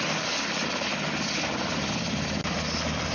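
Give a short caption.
UH-60 Black Hawk helicopters with their twin turboshaft engines running and main rotors turning: a steady, loud rush of rotor and turbine noise with a faint high whine.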